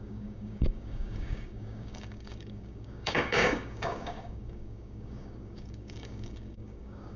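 Kitchen handling sounds as a boil-in-bag rice pouch is handled with metal tongs and snipped open with scissors over a bowl. There is a sharp click about a second in and a louder crinkling clatter about three and a half seconds in, then faint small clicks and rustles.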